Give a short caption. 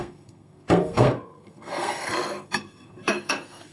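Ceramic plates and a bowl clattering and knocking as they are handled and set down on a table.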